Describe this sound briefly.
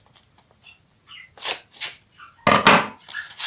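A folded paper packet is cut open with scissors and pulled apart: a series of short paper rustles, snips and tears.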